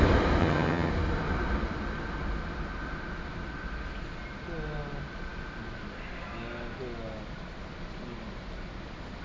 Taipei, Taiwan - In the train station platform
Taipei City, Taiwan